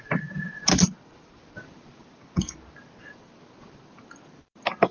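A few sharp computer mouse clicks with quiet gaps between them. The loudest comes about a second in, and two come close together near the end.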